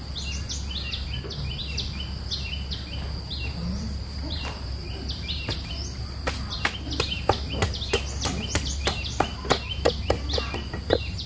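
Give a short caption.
Forest ambience.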